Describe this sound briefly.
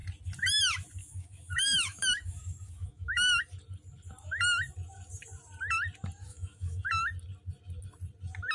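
Newborn kittens mewing.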